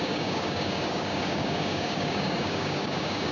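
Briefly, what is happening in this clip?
Steady, loud machinery noise of a forge shop where an 18-ton closed-die hydraulic forging hammer is working, with faint humming tones and no distinct hammer blows.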